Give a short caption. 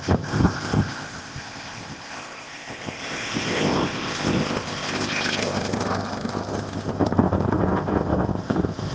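Farm tractor's engine running steadily under load as it pulls a rear rotary tiller through dry soil.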